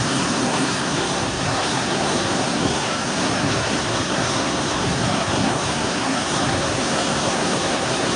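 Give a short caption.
Pumped water gushing out of a discharge outlet into a concrete reservoir channel: a steady rush of churning, splashing water.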